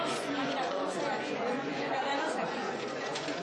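Indistinct chatter of several people talking at once in a room, with a few short rustles of paper ballots being handled.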